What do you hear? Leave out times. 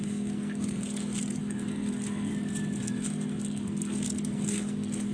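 Small motor running with a steady low hum, with faint scattered crackles from shallots and garlic starting to fry in the wok.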